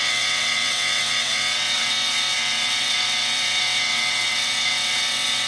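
Electric beard trimmer running with a steady buzz at a constant pitch, its blades held against the upper lip to trim the moustache line.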